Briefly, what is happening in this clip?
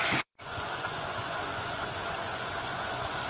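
Chopped onion sizzling in hot olive oil in a stainless steel pot, stirred with a wooden spoon.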